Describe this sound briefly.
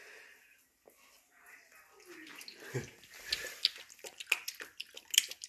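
Patterdale terrier puppy lapping water from a stainless steel bowl.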